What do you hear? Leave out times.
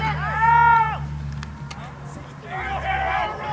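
Rugby players shouting on the pitch, with many drawn-out, overlapping calls heard at a distance.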